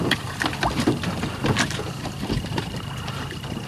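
Small motor boat's engine idling steadily, with scattered knocks of wood and bamboo against the hull and platform.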